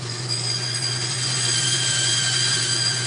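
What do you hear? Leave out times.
An electric motor-driven machine running steadily.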